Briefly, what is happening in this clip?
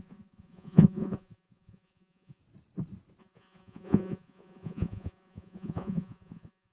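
Handling noises as a small wooden block and other objects are moved about and set down on a cloth-covered table. There are several irregular bouts of muffled rubbing and shuffling, with a few sharp knocks.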